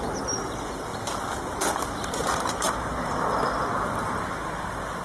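Low, even background noise, strongest at the start and easing off, with a few light clicks and a faint brief high chirp about half a second in.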